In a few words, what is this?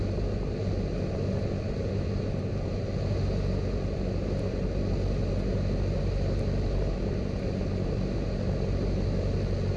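aircraft engine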